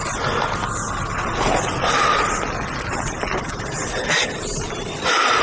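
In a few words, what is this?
breathing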